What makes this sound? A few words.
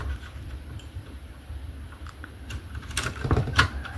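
plastic model part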